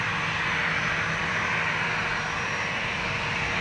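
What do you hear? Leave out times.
Boeing 737 jetliner's twin turbofan engines at low taxi thrust as the airliner turns on the runway.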